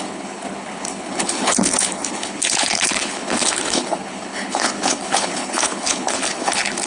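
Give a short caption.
A cat wrestling a fluffy fur toy mouse on fabric upholstery: irregular scratching and rustling of claws and fur against the cloth, in flurries.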